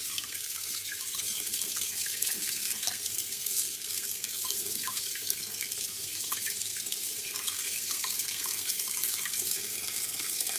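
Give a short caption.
Kitchen tap running steadily onto a roasted red pepper and into a plastic tub in a stainless-steel sink, water splashing as fingers rub the charred skin off under the stream.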